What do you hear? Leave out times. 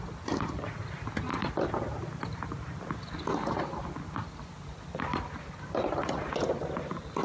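Tennis balls struck by rackets and bouncing on the court.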